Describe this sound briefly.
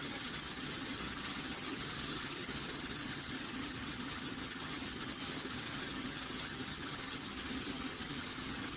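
Steady hiss over a low steady hum, with no bird calls standing out.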